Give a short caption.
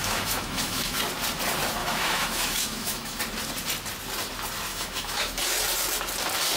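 Weighted vest being put on and its straps fastened and adjusted: faint rustling and rasping of fabric and straps.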